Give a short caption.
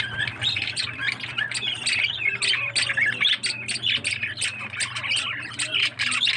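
A flock of budgerigars chattering and squawking without a break, many quick chirps and warbles overlapping.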